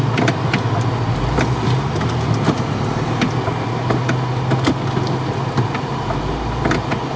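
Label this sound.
car engine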